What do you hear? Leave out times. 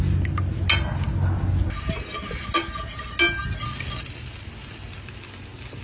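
Cooking sounds: a handful of sharp clinks and knocks of utensils and pans.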